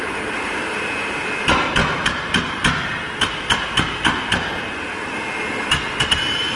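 Homemade turbocharger gas turbine running with a steady high whistle-like whine that starts rising steadily in pitch about six seconds in, as the turbine kicks in and spools up. Between about one and four seconds in comes a run of about ten sharp clicks, roughly three a second, and three more just before the pitch starts to rise.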